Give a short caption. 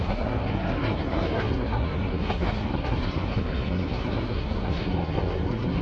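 Bangladesh Railway passenger train running along the line, heard from inside the carriage: a steady rumble of wheels on rails with scattered clicks of clickety-clack.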